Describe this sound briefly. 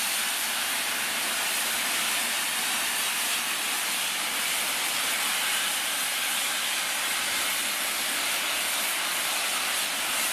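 LMS Royal Scot class steam locomotive No. 46100 standing with steam escaping from its open cylinder drain cocks and from the top of the boiler: a loud, steady hiss with no exhaust beats.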